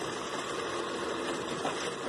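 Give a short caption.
Automated side-loading garbage truck running steadily while its hydraulic arm lifts a wheeled trash cart up over the hopper to tip it.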